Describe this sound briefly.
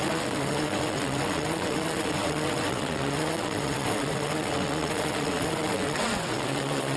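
Blade 350 QX quadcopter's four brushless motors and propellers running in flight, heard close up from on board: a steady whine of several wavering pitches that dip and recover a few times as the motors change speed.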